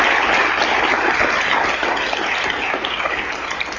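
Audience applause dying away, the dense clapping thinning to scattered claps near the end.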